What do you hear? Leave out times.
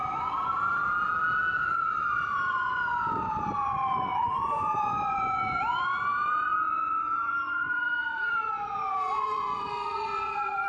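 Emergency vehicle sirens on wail, the pitch rising and falling in a slow repeating cycle.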